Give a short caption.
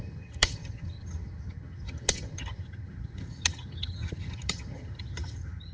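Birds chirping over a steady low rumble.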